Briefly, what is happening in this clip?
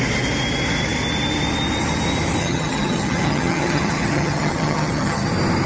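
Freight train rolling past at close range: a steady rumble of wagons.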